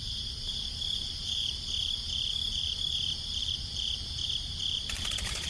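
Crickets chirping in a steady pulsing rhythm, about three chirps a second. About five seconds in, a fast rattle of clicks starts over them.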